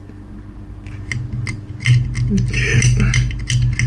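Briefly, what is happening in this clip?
A small tool's tip scraping and clicking on a circuit board.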